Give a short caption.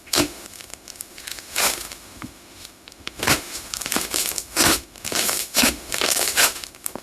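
Hands squeezing and pressing thick glossy slime studded with foam beads: irregular sharp, sticky pops and crackles as trapped air pockets burst, with a few quieter spells between.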